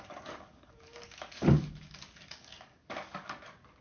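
Small plastic collectibles clicking and clattering as a hand rummages through them in a plastic wipes tub, with one louder thump about one and a half seconds in.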